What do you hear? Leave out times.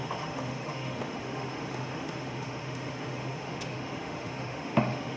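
Orange soda poured from a bottle into a glass, fizzing.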